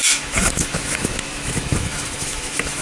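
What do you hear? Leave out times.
Handling noise of a hand and camera working inside a delta 3D printer's clear plastic body.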